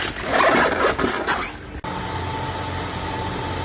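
Rustling and scraping of hands handling the unpacked induction cooker and its plastic packaging. After a sudden cut about halfway, the Pensonic PIC-2005X induction cooker runs under a pot: a steady fan hum with a thin, steady tone over it.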